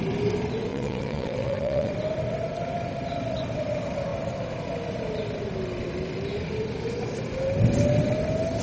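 Air-raid warning siren wailing, its pitch slowly rising and falling about every six seconds: a rocket-attack alert. A low thump comes about seven and a half seconds in.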